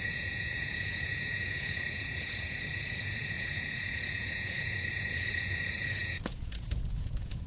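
A chorus of night insects trilling steadily, with a louder pulsing call about once or twice a second. It cuts off suddenly about six seconds in and gives way to faint scattered clicks and crackles over a low rumble.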